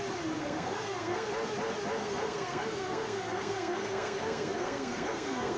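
Two sport motorcycle engines revving hard while standing still, loud. Their pitch climbs and drops again and again, and the two engine notes overlap and cross.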